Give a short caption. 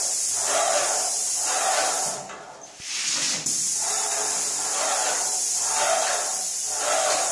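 Graco airless paint sprayer gun spraying paint onto a wall.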